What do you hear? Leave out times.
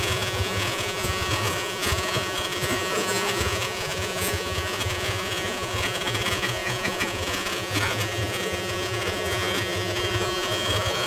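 Electric hand mixer running steadily, its twin beaters whisking sponge-cake batter of egg yolks, sugar and flour in a glass bowl, with occasional short clicks.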